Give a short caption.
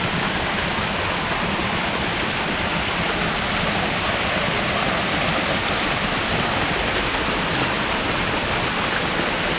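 Waterfall running steadily: an even rush of falling water.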